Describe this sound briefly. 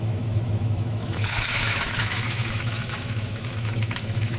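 Hot oil with cumin seeds and dried red chillies sizzling in a small tempering pan.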